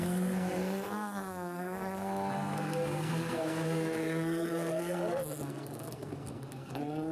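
Bilcross race car engines running hard on a dirt track, the engine note rising and falling with the throttle as the cars corner, with a fresh rise in revs about seven seconds in.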